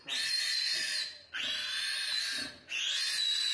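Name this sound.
piglet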